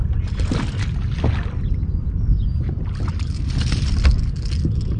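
Lake water sloshing and slapping against a plastic kayak hull in small bursts, over a steady low wind rumble on the microphone.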